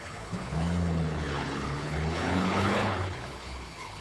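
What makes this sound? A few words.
car engine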